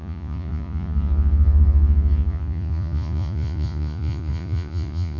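Zhonglian mini ceiling fan running in reverse with its blades mounted upside down. Its air wash and motor give a low, rapid, even throb that swells about one and a half seconds in as the microphone nears the blades, then holds steady.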